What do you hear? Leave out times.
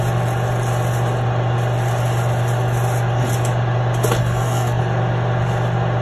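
Kitchen exhaust fan running with a steady low hum and an even rush of air.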